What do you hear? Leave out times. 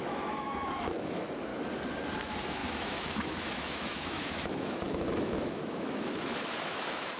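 Professional firework display.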